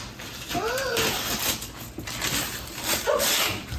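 Wrapping paper being ripped off a gift box in several tearing pulls, the loudest near the end. A brief high rising-and-falling vocal sound comes about a second in.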